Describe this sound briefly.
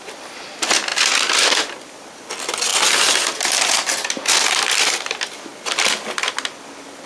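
Tissue paper rustling and crinkling in a shoebox as it is pulled back and a pair of cleats is lifted out, in four loud bursts with quiet gaps between.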